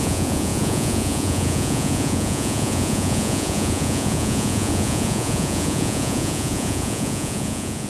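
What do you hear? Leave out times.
Lifeboat running at speed.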